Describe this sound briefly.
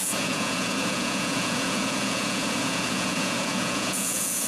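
Airbrush spraying clear coat.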